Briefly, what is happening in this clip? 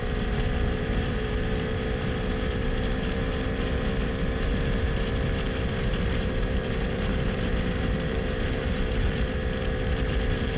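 1966 Lambretta SX 225 two-stroke scooter engine running under way.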